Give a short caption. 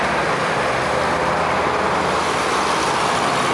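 Snowplow dump trucks driving past, engines running steadily with road and plow noise.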